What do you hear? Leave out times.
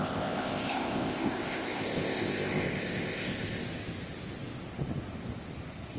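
Ocean surf breaking and washing up the sand, with wind buffeting the microphone.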